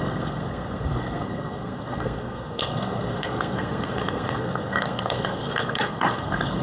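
Scattered sharp clicks and light knocks of a mini-ITX motherboard with its CPU cooler being handled and turned over by hand, starting about two and a half seconds in and coming thickest near the end.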